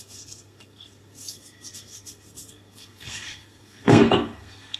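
Salt sprinkled by hand over a sauced pizza: faint soft hissing through the first few seconds. Then a loud knock about four seconds in and a brief ringing clink near the end, as kitchen items are handled on the worktop.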